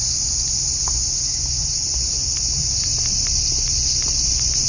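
Steady, high-pitched chorus of summer cicadas, a continuous shrill hiss that grows slightly louder.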